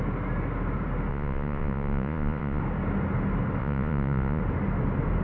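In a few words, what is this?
tugboat engine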